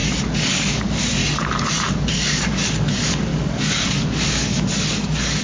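Flat paintbrush stroking acrylic paint onto the hard shell of a gourd in long strokes: a faint, quick swish repeated about twice a second.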